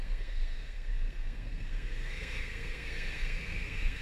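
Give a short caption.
Yamaha MT-07 parallel-twin engine rising and falling in pitch again and again as the throttle is opened and rolled off at low speed in traffic, over a steady low rumble. One sharp click sounds late on.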